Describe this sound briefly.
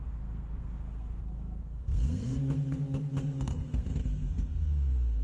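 2016 VW Golf R's turbocharged 2.0-litre four-cylinder, fitted with a catless downpipe in front of the stock resonator and rear muffler, pulling up and idling.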